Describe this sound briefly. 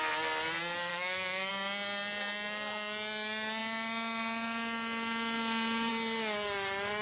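Small model airplane engine running at high speed.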